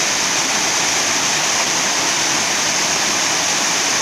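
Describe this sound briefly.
Rainy-season waterfall pouring over karst limestone rock, a steady rush of falling and splashing water.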